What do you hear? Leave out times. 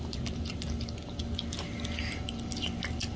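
Domestic cat eating wet canned food from a stainless steel dish, with faint, quick wet smacking and chewing clicks throughout.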